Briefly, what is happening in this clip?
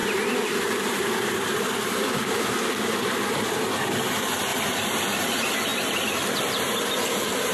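Honeybee colony buzzing from an opened nucleus box, a steady dense hum of many bees. A few sharp clicks stand out.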